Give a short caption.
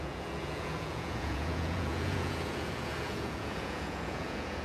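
Road traffic.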